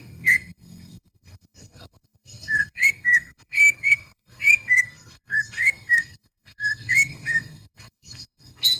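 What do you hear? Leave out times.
Greater green leafbird (cucak ijo) singing loud, clear whistled notes. A first phrase of notes sweeps down in pitch.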